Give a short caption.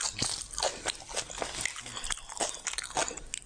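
A person chewing and biting food close to the microphone, with irregular wet clicks and crunches throughout.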